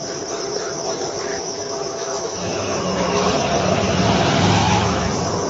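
Steady high-pitched chirring of crickets, with a low rumble that swells about two and a half seconds in and eases near the end.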